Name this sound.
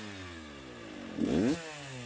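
motorcycle engine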